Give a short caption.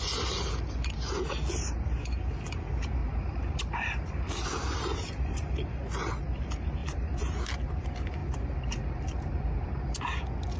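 Noodles being slurped and sucked up noisily in a series of short slurps, over a steady low rumble.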